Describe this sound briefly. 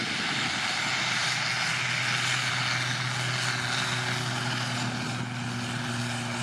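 ATR 72 twin-turboprop airliner on its takeoff run, its engines spooling up to takeoff power.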